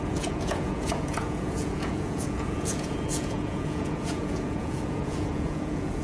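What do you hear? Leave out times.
Playing cards being dealt from the deck and laid on a felt poker table.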